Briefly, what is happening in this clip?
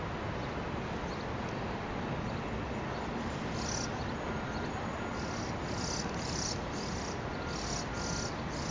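Steady distant rumble and hiss of an elevated subway line and city surroundings.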